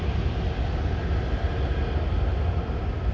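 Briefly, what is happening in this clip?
Four jet engines of an Airbus A380 airliner running as it taxis onto the runway: a steady engine roar over a deep rumble.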